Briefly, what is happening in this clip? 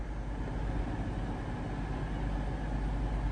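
Train's diesel engine running steadily with a low hum.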